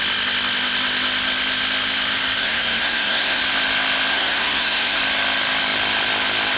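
DeWalt DCF890 20V XR impact wrench, converted to a 1/4-inch hex anvil, impacting steadily under load as it drives a long screw into wood.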